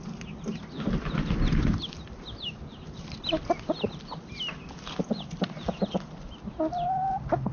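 Domestic chickens, a rooster and a hen among them, clucking quietly while foraging, with many short high chirps throughout.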